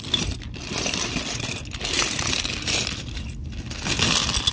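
Plastic Lego bricks pouring out of a plastic bag and clattering onto a wooden floor, a rattle of many small clicks that comes in three spells.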